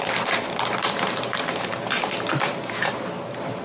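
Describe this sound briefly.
Metallized anti-static bag crinkling and crackling as a graphics card sealed inside it is handled and lifted out of a cardboard box.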